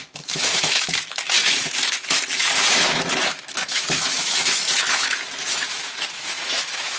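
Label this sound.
plastic wrap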